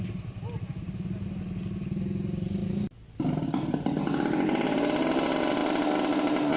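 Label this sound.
motorcycle exhaust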